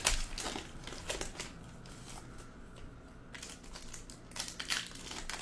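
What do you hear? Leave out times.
Trading-card pack wrappers crinkling and tearing as packs are opened by hand.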